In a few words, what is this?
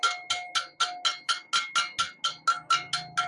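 metal strikes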